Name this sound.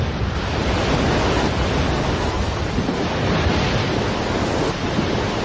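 water waves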